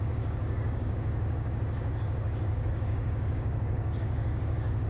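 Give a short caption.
Steady low drone of the standing SE3 passenger train's diesel engine running at idle, with no change in pitch or level.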